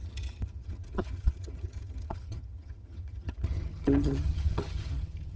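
Scattered light clicks and taps of a disassembled smartphone's plastic parts and tools being handled on a work surface, with one louder knock about four seconds in.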